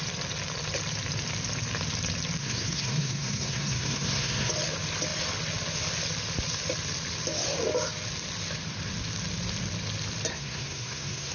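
Sliced onions sizzling steadily in hot vegetable oil in a large metal wok, with a few light scrapes of a steel spatula as they are stirred.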